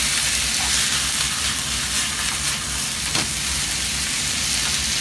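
Offal and green onions sizzling steadily in oil in a nonstick frying pan as they are stir-fried with wooden chopsticks, with a couple of light chopstick knocks against the pan.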